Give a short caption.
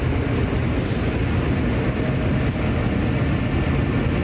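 Buses idling in a queue: a steady engine hum with a few steady tones.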